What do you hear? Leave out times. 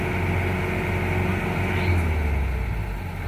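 Kubota rice combine harvester's diesel engine running steadily with a low hum while the machine is bogged down in a muddy paddy.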